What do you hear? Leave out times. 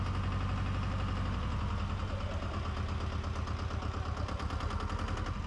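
Engine of a Tomo Vinković TV 731 small tractor running steadily while it pushes snow with a front blade. The note swells and dips a little as the load changes.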